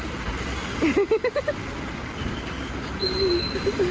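Steady rumble of road traffic and vehicles, with a person's voice calling out briefly about a second in and again near the end.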